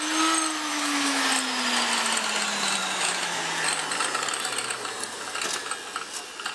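Angle grinder with a cutting disc cutting scrap sheet steel with a loud grinding hiss. Soon after the start its motor begins to wind down, its pitch falling slowly over about six seconds, while the hiss carries on until it drops away near the end.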